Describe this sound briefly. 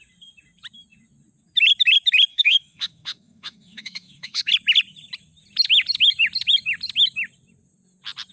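Sooty-headed bulbul singing.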